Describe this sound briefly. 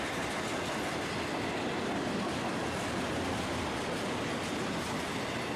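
BNSF double-stack container freight train rolling past: a steady rumble and clatter of steel wheels on the rails, with scattered clicks over the rail joints and a thin, high squeal from the wheels.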